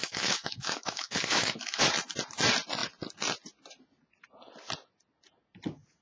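Trading card pack wrapper crinkling and tearing as it is ripped open by hand, dense for about the first three and a half seconds. After that come a few quieter taps and rustles as the cards are slid out and handled.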